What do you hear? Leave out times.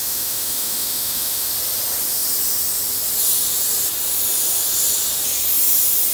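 Compressed-air paint spray gun spraying basecoat tint.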